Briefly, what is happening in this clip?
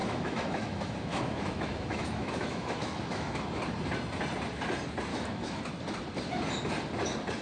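Freight train wagons rolling past, their wheels clattering over the rail joints in a steady clickety-clack with many sharp clicks.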